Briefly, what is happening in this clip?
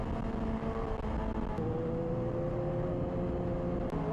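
Sport motorcycle engine running at cruising speed, heard from the rider's seat over low wind rumble.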